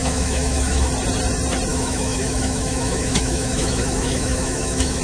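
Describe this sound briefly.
Steady background hiss with a faint low hum, and a few light clicks as the TV set is handled.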